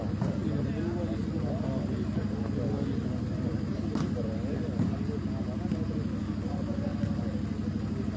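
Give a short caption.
Volleyball being struck by hand during a rally: four sharp slaps.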